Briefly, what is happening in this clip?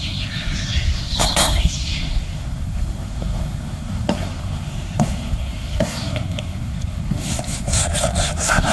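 Knife work on raw lamb on a wooden cutting board: a few sharp knocks of the blade on the board, a stretch of scraping and slicing as the knife cuts meat along the bone.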